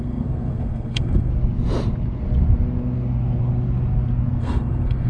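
A boat motor running with a steady hum. Two brief rushing noises cut across it, one partway through and one near the end.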